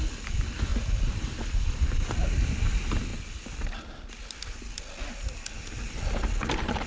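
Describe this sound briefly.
A plus-tyre Santa Cruz Hightower mountain bike rolling over leaf-covered dirt singletrack, with wind buffeting the microphone as a constant low rumble.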